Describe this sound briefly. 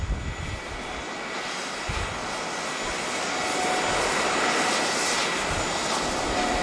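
Japan Airlines Boeing 787 taking off.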